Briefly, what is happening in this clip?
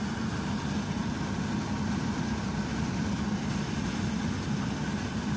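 Steady engine and tyre noise of a car cruising at highway speed, heard from inside the cabin.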